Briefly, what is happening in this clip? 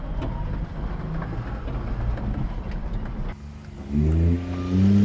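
Daihatsu Hijet mini-truck's 660cc three-cylinder engine driving over sand, first heard as rough engine and road noise inside the cab.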